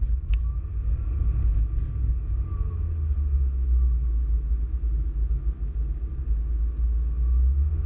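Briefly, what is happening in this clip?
Road and engine noise inside a moving car.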